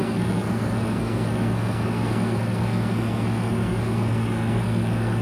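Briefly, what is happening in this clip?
Propeller aircraft in flight, heard from inside its cabin: a steady engine and propeller drone with a deep, even hum.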